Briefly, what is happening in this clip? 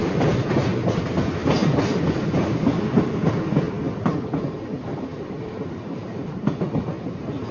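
Iron ore train running on the rails, with a dense rumble and many sharp clanks and rattles from the wagons.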